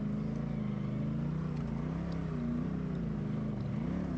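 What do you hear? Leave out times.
Polaris RZR side-by-side engine idling steadily.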